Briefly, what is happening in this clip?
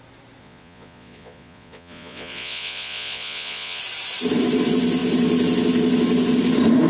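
A faint click or two.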